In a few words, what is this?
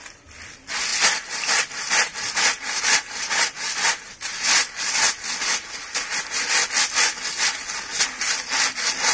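scrubbing cloth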